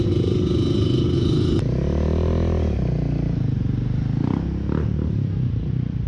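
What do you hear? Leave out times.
Dirt bike engine running under load.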